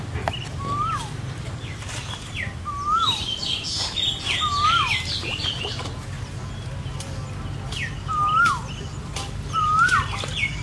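Birds calling: one repeats a short call that rises then drops, every second or two, while others chirp higher in quick clusters, busiest around the middle and near the end.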